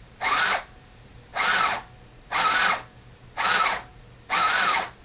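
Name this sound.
sewing machine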